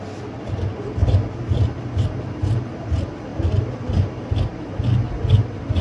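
Large tailor's shears cutting through fabric laid on a table: a steady run of snips, about two a second, starting about half a second in, each stroke a crisp blade click with a dull knock underneath.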